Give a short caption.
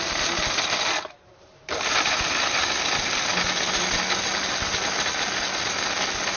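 Jaipan 1100-watt mixer grinder running flat out, its samurai blades grinding dried turmeric into fine powder in a stainless-steel jar.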